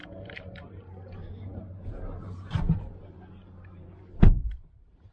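The Ford Raptor pickup's engine idling with a steady low hum, under scattered clicks and handling noises as someone climbs in. A loud thump comes about four seconds in as a door shuts.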